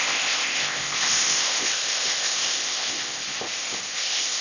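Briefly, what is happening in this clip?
Vegetables frying in oil in an aluminium kadai. A few light spoon taps come first.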